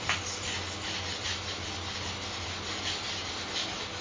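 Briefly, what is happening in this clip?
Blade of a Victorinox Swiss Army knife stroked back and forth by hand across a sharpening stone: a continuous hissing scrape of steel on stone with light clicks.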